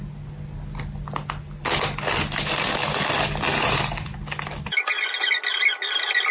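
A small plastic bag crinkling for about three seconds as toppings are shaken out of it into a plastic salad bowl. Near the end, a knife and fork click and scrape against the bowl.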